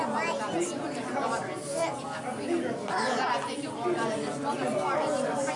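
Several people's voices speaking aloud at once, overlapping continuously so that no single voice stands out.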